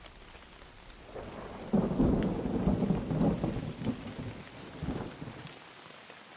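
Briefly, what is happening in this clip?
Steady heavy rain falling and splashing on hard surfaces.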